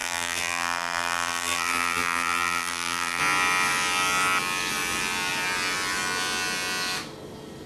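Electric hair clipper with a comb guard buzzing steadily as it cuts short hair, then stopping abruptly about six and a half seconds in; a few light taps follow.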